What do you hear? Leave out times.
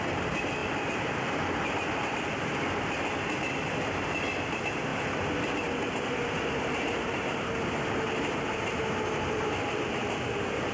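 Yellow electric commuter train running past on the tracks: a steady, loud rumble of wheels on rail with faint held tones over it.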